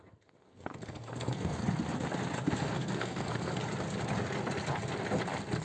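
Stiff concrete mix of cement, sand and crushed stone sliding out of a tipped galvanized metal bucket into wooden formwork. It makes a loud, gritty rushing pour that starts about half a second in and keeps going.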